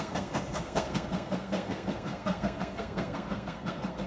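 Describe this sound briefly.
GWR Small Prairie 2-6-2 tank locomotive No. 5541 pulling its train away, a rapid even beating that fades slowly.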